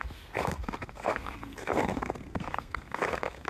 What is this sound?
Soundscapes > Nature
Footsteps in snow/ice - Takayama - Japan
Recording of footsteps at Sakurayama Hachimangu Shrine in Takayama, Japan. 16/1/25
snow, ice, nature